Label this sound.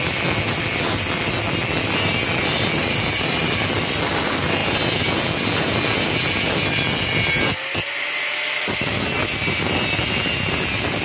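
angle grinder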